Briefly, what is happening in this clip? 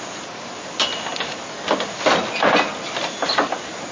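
Footsteps and knocks on corrugated roof sheeting as a person walks across it and climbs down, gripping a metal pole, onto a stepladder: a few sharp thumps and rattles.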